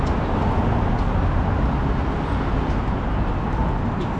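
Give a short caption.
Outdoor street ambience.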